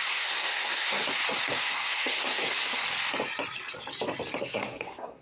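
Yogurt sizzling as it meets hot fried masala in a pan while a metal spoon stirs it in. The hiss is loud for about three and a half seconds, then dies down, leaving scattered scrapes of the spoon against the pan.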